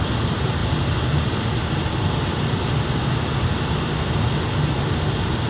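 Steady hiss of air with a low hum underneath, from repair-bench equipment running during a soldering job; no distinct clicks or events.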